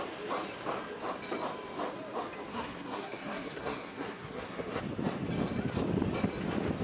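Passenger coach wheels clicking over rail joints at low speed, a steady clickety-clack of about two to three clicks a second. About four and a half seconds in, a louder rushing noise rises over the clicks.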